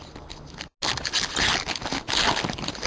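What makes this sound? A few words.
card pack wrapper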